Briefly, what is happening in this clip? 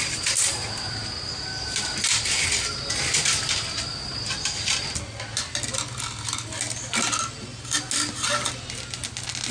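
Irregular light clicks and knocks, as of small hand work.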